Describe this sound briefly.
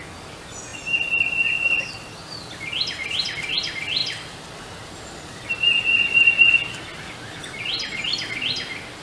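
Small songbirds calling over and over.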